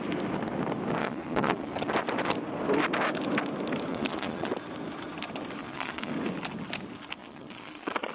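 Wind buffeting the microphone of a camera on a moving bicycle, over the rolling noise of its tyres on a gravel road, with many scattered clicks of loose stones under the wheels.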